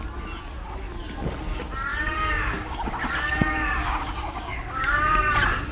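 Muscovy ducks calling: four drawn-out calls about a second each, starting about one and a half seconds in, each rising and then falling in pitch.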